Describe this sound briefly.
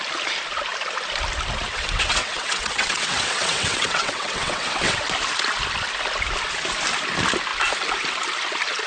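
Water trickling and running through a beaver dam, with many sharp irregular snaps and knocks as sticks are pulled and broken out of the dam by hand.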